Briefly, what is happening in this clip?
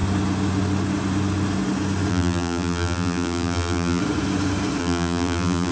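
Kubota DC-60 combine harvester running steadily while it cuts rice, a constant engine drone with a low hum that wavers slightly in strength. It is working through a patch where the rice is partly lodged (flattened).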